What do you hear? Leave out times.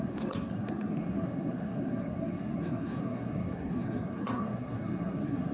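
Scattered sharp metallic clicks and light scrapes of a steel pick working against the chrome brass body of a Sloan flushometer valve as an O-ring is pried off its handle connection.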